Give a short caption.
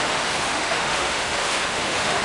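Steady rush of water from a sailboat's bow wave and wake churning close by, with wind noise, and a few brief louder splashes.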